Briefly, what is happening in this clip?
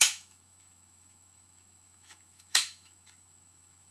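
Collapsible adjustable stock of a BT TM-15 paintball marker being slid between its lock positions, clicking as it latches.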